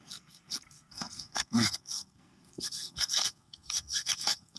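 Kitchen knife slicing through catfish meat on a banana leaf over a wooden board: a series of short, irregular cutting and scraping sounds with light taps of the blade, in small clusters.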